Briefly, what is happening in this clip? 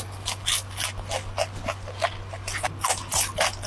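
Close-up eating sounds of crisp food, fried breaded seafood-cheese balls and fresh cucumber: many short irregular crunches and chewing clicks.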